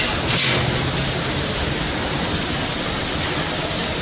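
Steady hiss at a charcoal grill of chicken skewers, with two short, sharper hisses about half a second in.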